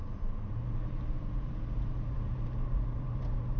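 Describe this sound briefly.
A car driving, with steady engine and road rumble and the engine note rising and falling.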